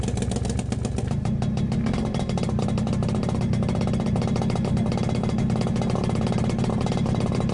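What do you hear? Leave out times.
Yamaha RMAX unmanned helicopter's two-stroke twin engine starting up and running with a rapid putter.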